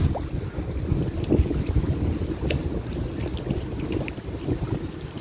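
Wind buffeting the microphone, an uneven low rumble, with choppy lake water lapping faintly.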